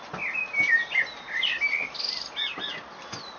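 A small songbird singing a quick string of whistled, warbling notes, with a few faint knocks.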